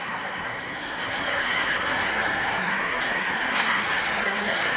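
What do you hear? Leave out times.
Ice rink play: a steady scraping hiss of skates on the ice with faint wavering calls.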